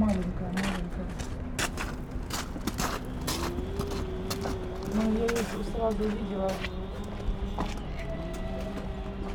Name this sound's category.
Soundscapes > Urban